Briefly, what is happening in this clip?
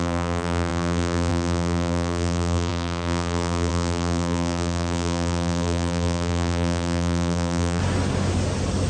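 Steady workshop machinery noise: an even hiss with a low hum underneath.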